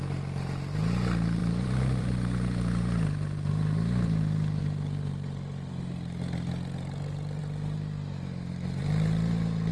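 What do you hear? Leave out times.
Porsche 996 911 Turbo's twin-turbo flat-six with an AWE Tuning exhaust idling steadily.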